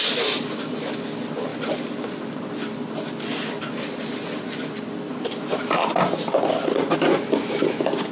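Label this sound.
powder jar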